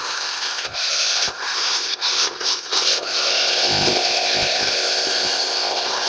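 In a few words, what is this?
RC car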